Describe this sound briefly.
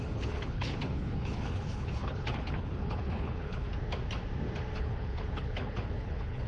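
Freight train hauled by a Siemens Vectron electric locomotive rolling along at speed: a steady rumble of wheels on rails, broken by frequent irregular sharp clicks, with a faint steady hum underneath.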